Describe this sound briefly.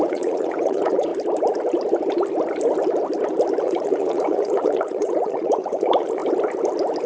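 Fish-tank water bubbling steadily: a dense, continuous stream of small bubble pops and gurgles.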